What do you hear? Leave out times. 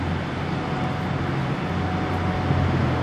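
A motor vehicle's engine running close by in street traffic, a low steady hum that grows gradually louder.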